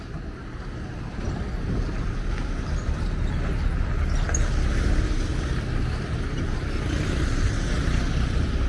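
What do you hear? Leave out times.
Cars and minibuses driving past on an unpaved dirt road, with engine and tyre noise.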